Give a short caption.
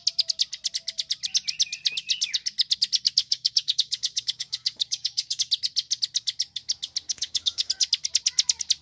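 A prinia giving its rapid 'klik' call: a fast, unbroken run of sharp, dry clicks. A few short chirping notes are mixed in over the clicks.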